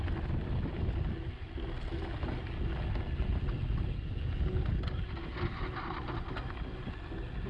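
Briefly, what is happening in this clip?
Wind buffeting the microphone along with the rattle and clatter of a mountain bike riding fast over a rough singletrack trail.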